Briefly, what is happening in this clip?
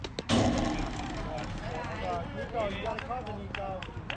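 Youth baseball game sounds: distant shouting voices of players and spectators.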